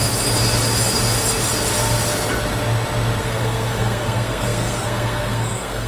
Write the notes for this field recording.
Here the sound as the mash tun is getting heated. Heinerscheid, Cornelyshaff, Brauerei, Erhitzen der Maische, Hier das Geräusch, wenn der Maischebottich erhitzt wird. Heinerscheid, Cornelyshaff, chauffage de la matière, On entend maintenant le bruit de la cuve-matière qui chauffe.